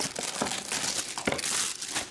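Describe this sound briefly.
Trading-card box packaging being torn open and crinkled by hand.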